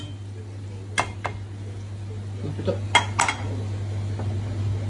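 Cookware clinking as a metal pan and a glass pot lid knock against a soup pot: a few sharp clinks, about a second in and again around three seconds in, over a steady low hum.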